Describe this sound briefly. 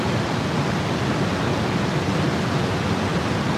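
Steady, even rushing noise with no distinct events, outdoor background ambience.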